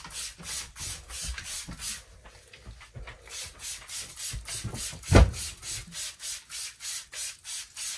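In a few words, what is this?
scrubbing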